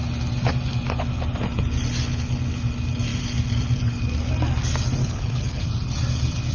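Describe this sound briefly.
Sauce-glazed pork shoulder sizzling on a smoker's grill grate.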